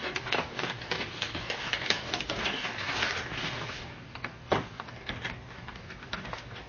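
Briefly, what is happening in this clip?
Hands working a car's partly lowered headliner and foam insulation liner into place: irregular rustling, scraping and light knocks and clicks.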